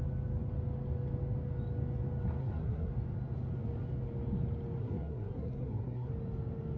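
Inside a moving MTA city bus: steady engine and road rumble with a constant whine, which drops slightly in pitch about three and a half seconds in.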